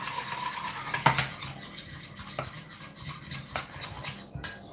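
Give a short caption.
Metal cutlery scraping and clicking against small bowls while a runny homemade slime mixture is stirred.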